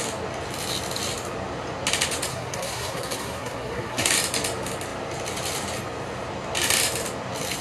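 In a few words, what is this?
pull-up bar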